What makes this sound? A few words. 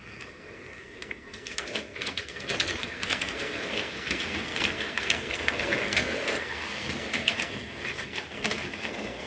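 model train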